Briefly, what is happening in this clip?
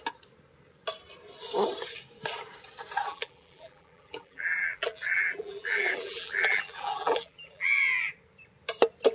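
Metal ladle stirring and scraping through cooked rice in an aluminium pot, with knocks against the rim, as jaggery is mixed into the rice.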